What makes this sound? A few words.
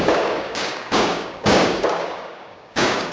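gunshot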